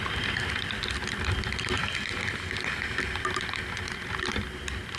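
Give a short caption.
Raindrops tapping close to the microphone in rapid, irregular ticks, over a faint low rumble.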